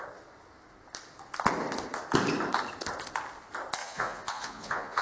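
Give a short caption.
Celluloid-type table tennis ball being struck by rubber bats and bouncing on the table, sharp clicks echoing in a large hall. A few single clicks come first.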